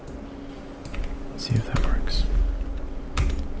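A few scattered keystrokes on a computer keyboard, sharp separate clicks spaced irregularly.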